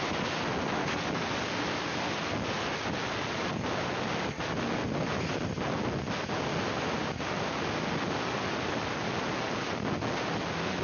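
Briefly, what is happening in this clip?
CNC laser cutting machine cutting sheet metal: a steady, loud hiss from the cutting head, with a few faint short ticks.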